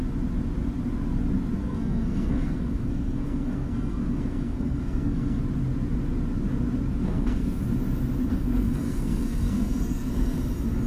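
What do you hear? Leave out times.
Taiwan Railways DRC1000-series diesel railcar running steadily at about 37 km/h up a gentle grade, heard from inside the car: a loud, even diesel and running-gear rumble with wheel-on-rail noise and a few faint clicks.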